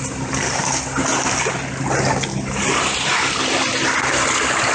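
Soft splashing of water at the edge of a pebble beach, swelling a little louder near the end.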